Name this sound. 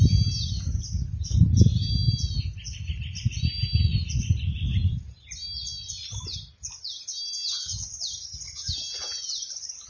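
bird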